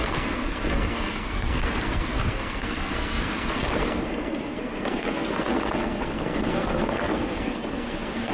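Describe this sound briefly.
Wind buffeting the microphone: a steady low rumble with hiss that swells and eases, and scattered faint ticks.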